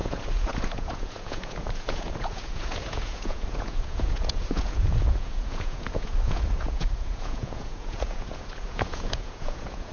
Trehörningsjö, vandring på stig - Walking trail
Walking alongside the Husån rapids through the woods on the trail back to Kerstins Udde for coffe discussions about the sound experiences on the soundwalk on World Listening Day, 18th july 2010.